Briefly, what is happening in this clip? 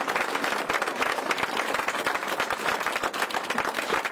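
Audience applauding.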